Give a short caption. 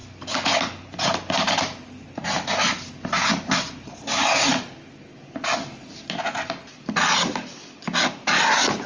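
Black felt-tip marker scratching across the brown paper wrapping of a package as words are written out in quick, rasping strokes.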